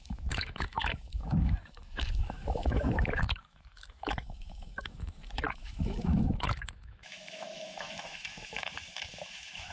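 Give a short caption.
Underwater recording of water movement and handling: irregular clicks, knocks and low thumps.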